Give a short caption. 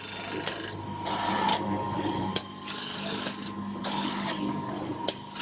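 Powder bag-packing machine with a screw feeder running through its cycle.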